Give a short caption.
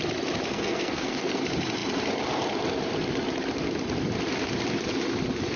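Live steam model of ET&WNC #12 'Tweetsie' running at speed along its track, a steady clatter of the locomotive and its wheels on the rails.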